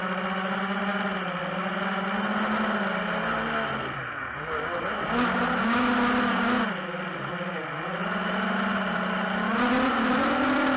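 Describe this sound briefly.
FPV quadcopter's motors and propellers whining loudly, the pitch rising and falling as the throttle changes. A few harder throttle punches make it louder and add a rushing hiss.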